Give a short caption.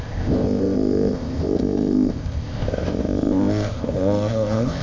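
Off-road dirt bike engine heard from on board while riding hard across a field, its pitch climbing over and over and dropping back with each gear change and throttle lift.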